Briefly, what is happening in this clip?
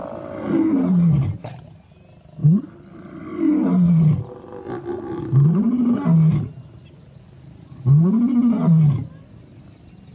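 Male lion roaring.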